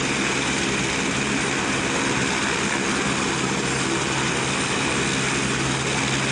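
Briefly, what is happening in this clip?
Single-turbine AS350 Écureuil helicopter running on the ground with its rotors turning: a steady rotor beat under a constant high turbine whine.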